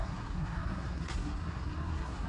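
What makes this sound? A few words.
traffic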